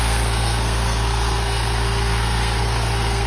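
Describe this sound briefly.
Airbrush spraying paint with a steady hiss while an air compressor runs with a low, even hum.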